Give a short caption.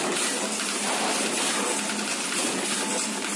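Socket packaging machine running steadily.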